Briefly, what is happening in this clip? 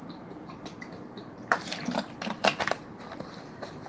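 Plastic water bottle crinkling and clicking as it is handled and its screw cap is put back on.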